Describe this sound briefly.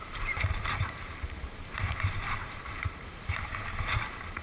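Skis sliding over snow, an uneven hissing scrape that swells and fades with the turns, with low wind rumble on the microphone and occasional sharp clicks.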